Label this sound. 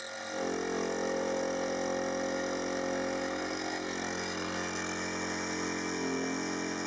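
milling machine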